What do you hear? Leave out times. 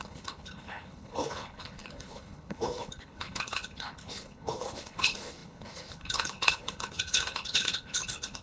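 Eating utensils clicking and clinking against a bowl in quick, irregular taps.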